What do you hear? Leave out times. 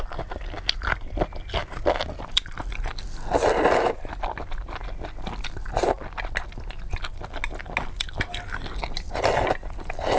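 Close-miked eating of spicy noodles and chicken feet.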